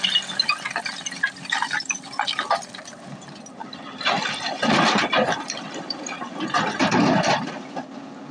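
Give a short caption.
Hyundai 210 hydraulic excavator's bucket scraping and clattering through broken stone.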